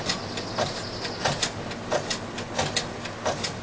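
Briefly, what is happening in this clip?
Computerized sewing machine stitching slowly on its low speed setting through knitted fabric.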